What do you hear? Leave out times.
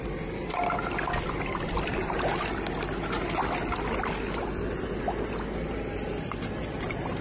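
Water trickling and sloshing as plastic bottles are handled in a pond.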